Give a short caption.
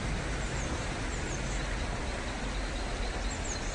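Steady outdoor background noise, mostly a low rumble with a hiss, with faint high bird chirps.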